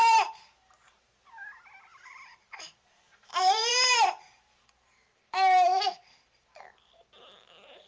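Baby babbling in three loud, high-pitched squeals of about half a second each, the middle one rising and then falling in pitch.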